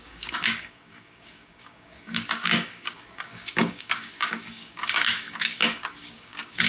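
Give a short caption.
Scattered metal clicks and knocks as a steel part is fitted into an electric drill's chuck.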